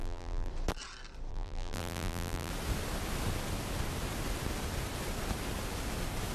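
Wind blowing straight onto a microphone that has lost its furry windscreen: an even, loud rush of wind noise that starts about one and a half seconds in. Before it there is a low rumble and a single sharp click.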